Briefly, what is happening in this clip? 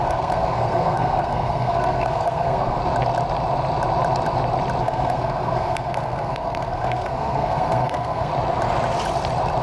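Steady rushing of wind over a handlebar-mounted camera and mountain-bike tyres rolling on asphalt while riding, with scattered small clicks and rattles.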